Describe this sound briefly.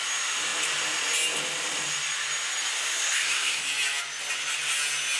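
Corded angle grinder with an abrasive cut-off wheel cutting through a steel post on a dump truck body.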